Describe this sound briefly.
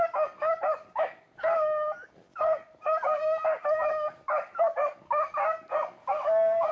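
Beagles baying, quick repeated barks and yelps as they run a rabbit's scent trail.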